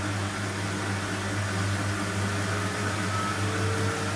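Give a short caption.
BEKO WMY 71483 LMB2 front-loading washing machine with a ProSmart Inverter motor, its drum speeding up into a spin.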